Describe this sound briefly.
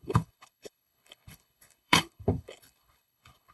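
Screwdriver undoing small screws in a steam iron's plastic housing, with irregular clicks, taps and short scrapes of metal on plastic coming in clusters.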